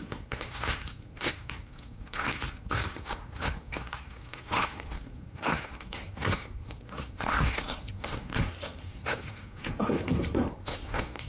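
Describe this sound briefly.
Soft slime and clay being handled: squeezed from a plastic piping bag and pressed out of plastic moulds into a glass dish.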